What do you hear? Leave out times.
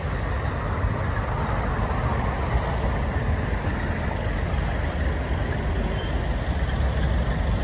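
Steady outdoor noise: a low, unsteady wind rumble on the microphone over a haze of road traffic, with no distinct events.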